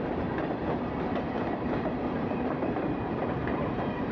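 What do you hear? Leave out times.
Freight train of open-top gondola cars rolling past close by: a steady rumble of steel wheels on rail with a clickety-clack of wheels over the rail joints.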